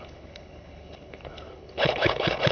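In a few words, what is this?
airsoft rifle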